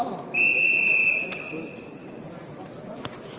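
Referee's whistle, one loud blast about a second long, stopping the wrestling bout, over voices in the hall.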